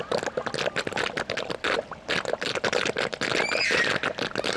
greifswald, fischmarkt: brunnen - the city, the country & me: fountain
gurgling drain of a fountain, playing children
the city, the country & me: october 7, 2010